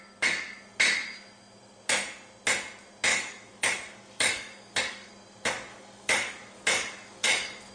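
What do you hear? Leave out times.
Blacksmith's hand hammer striking a red-hot steel bar on an anvil, forging the blade of a pruning knife.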